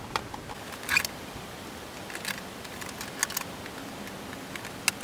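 Scattered light clicks and taps of a plastic stormtrooper helmet and its ear cap being handled and turned over, with a louder cluster of knocks near the end as the helmet is moved.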